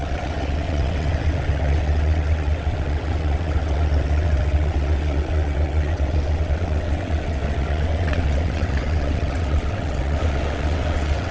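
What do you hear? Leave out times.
Big diesel semi-truck engine idling, a steady low rumble.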